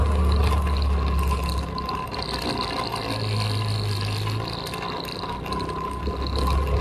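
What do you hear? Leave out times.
Off-road vehicle engine running steadily while driving along a dirt trail, with loud rumbling gusts of wind on the microphone.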